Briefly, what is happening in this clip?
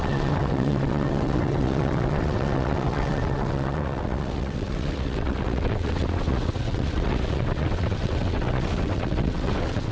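Motorboat running at speed: a steady engine drone under heavy wind buffeting on the microphone and the rush of wake and spray along the hull.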